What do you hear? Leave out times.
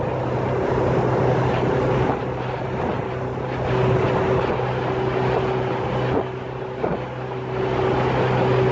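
Motorboat engine running steadily underway, a constant low hum, with wind buffeting the microphone in gusts.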